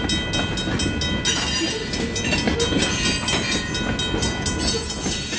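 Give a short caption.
Freight cars rolling past at speed, mostly covered hoppers: steel wheels rumble and clack over the rail joints and the crossing.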